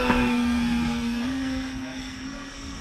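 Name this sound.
RC airplane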